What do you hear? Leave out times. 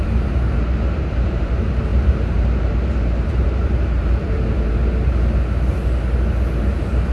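A MARC commuter train running at speed, heard from inside the passenger car: a steady low rumble of wheels on rail.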